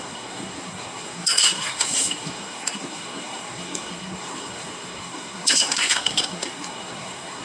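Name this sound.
spoon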